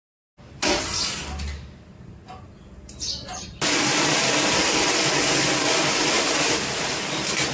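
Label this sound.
firework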